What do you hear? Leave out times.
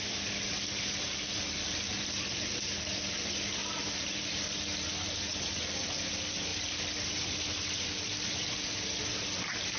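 Koi pond water running and trickling steadily, with a steady low hum underneath.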